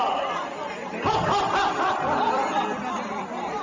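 Several voices talking over one another, with no single clear speaker.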